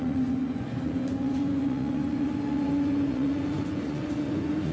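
Electric train (JR 719 series 5000) heard from inside the passenger car as it pulls away: a steady motor hum rising slowly in pitch as the train gathers speed, over the running rumble.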